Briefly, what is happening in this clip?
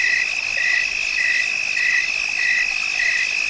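Chorus of small calling animals.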